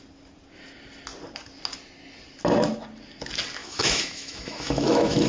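Plastic shrink-wrap on a phone box being cut with a knife and peeled off: a few faint clicks, then bursts of crinkling plastic film, with a sharp knock about three and a half seconds in.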